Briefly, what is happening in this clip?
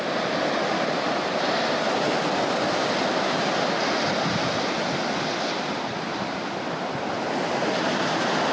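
Atlantic surf breaking and washing up a sandy beach.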